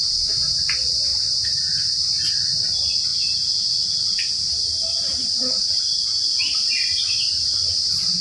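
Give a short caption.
A steady, high-pitched insect chorus.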